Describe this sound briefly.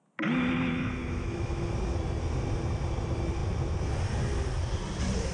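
Four brushless motors and propellers of a 5-inch FPV racing quad (T-Motor F40 v3 2400 kV motors on a 5S battery), heard through its own onboard camera.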